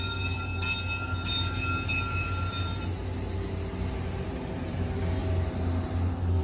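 VIA Rail F40PH-2 diesel locomotive passing close by, its EMD 16-cylinder two-stroke engine giving a steady low drone that grows near the end, with the stainless-steel passenger cars rolling past behind it. A few high steady tones stop about two and a half seconds in.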